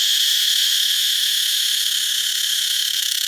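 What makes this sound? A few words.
insect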